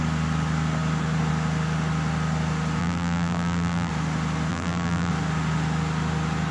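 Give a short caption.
Steady, unchanging machine hum: a low buzz with an even hiss over it.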